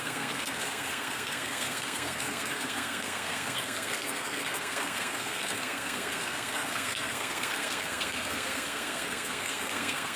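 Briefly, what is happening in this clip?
Heavy rain falling steadily on asphalt and a parked car, with the hiss of motorbike and truck tyres passing on the wet road.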